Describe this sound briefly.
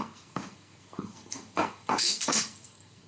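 A dog moving about a wooden floor and nosing a toy: scattered short clicks and taps.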